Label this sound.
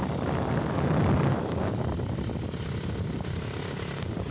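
motorcycle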